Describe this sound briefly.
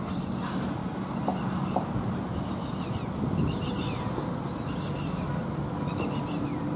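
Outdoor ambience: birds chirping in short repeated calls over a steady background hiss and a faint low hum.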